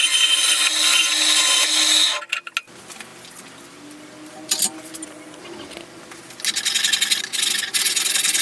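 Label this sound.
band saw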